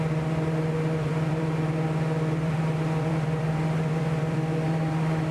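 Wind-wave tank's wind blowing at maximum speed: a steady, loud rush of air and spray over the water, with a strong deep steady hum and a few fainter higher tones from the fan machinery.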